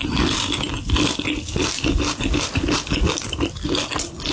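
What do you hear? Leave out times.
Close-miked crunching and chewing of sauce-coated fried chicken, with wet, irregular crackles of the crispy coating being bitten and chewed.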